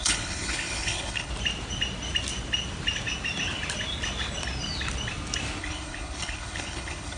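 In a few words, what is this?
bird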